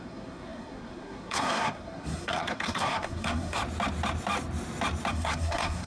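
Desktop printer at work: a short whirr about one and a half seconds in, then a run of quick mechanical strokes, about three a second, over a low motor drone, which cuts off abruptly about a second before the end.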